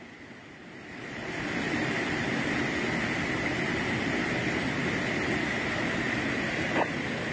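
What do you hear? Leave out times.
Rushing water of a mountain stream and a small waterfall pouring into a plunge pool, a steady rush.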